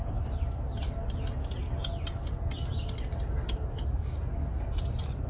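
Quick light clicks and scrapes of a metal pick, wrapped in paper towel, working around the injector bore of a Mercedes 300D diesel cylinder head to clear carbon, with a few short high chirps among them, over a steady low hum.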